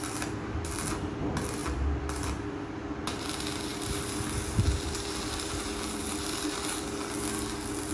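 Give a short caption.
Workshop metalwork noise: a steady machine hum with scattered knocks and light metallic clinks.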